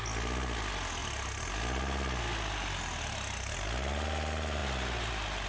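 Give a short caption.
Diesel engines of two Kubota tractors running hard under load as one tows the other, bogged down, out of mud.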